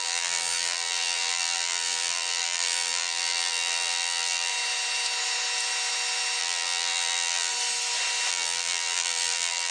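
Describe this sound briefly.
Power saw motor running steadily with a whine.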